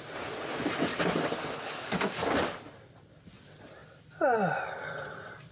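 Rustling and handling noise for about three seconds, with a few sharper knocks. Then, about four and a half seconds in, a woman makes one short wordless vocal sound that falls in pitch.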